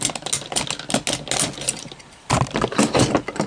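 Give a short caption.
Hard plastic toy parts clicking and clattering as small snap-on header pieces are pried off a Power Rangers Gosei Great Megazord figure and set down. The clicks come in several quick runs with short pauses between them.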